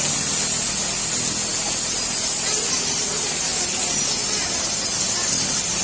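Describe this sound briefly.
Diesel engine of a heavily loaded Hino truck running under load as it pulls slowly through a hairpin bend.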